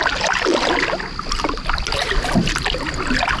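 Canoe paddles stroking through calm water: small irregular splashes, drips and light clicks as the blades dip and pull, over a faint steady high hum.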